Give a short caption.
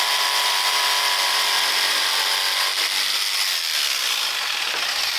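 Power drill running steadily as it bores corner holes through a wood panel for a cup-holder cutout.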